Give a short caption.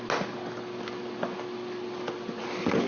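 Scattered plastic clicks and knocks as a Miller Classic Series welding helmet is handled with its front lens cover pried off, the shell and lens frame bumping on a steel welding table. A faint steady hum runs underneath.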